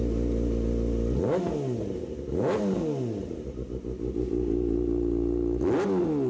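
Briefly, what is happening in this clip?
Kawasaki ZX-6R 636 inline-four engine idling and revved in repeated sharp throttle blips through a slip-on muffler on M4 Tech 1 headers.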